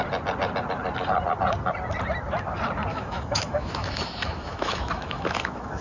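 Greylag geese honking: a quick run of repeated cackling calls in the first two seconds, then scattered short clicks and ticks.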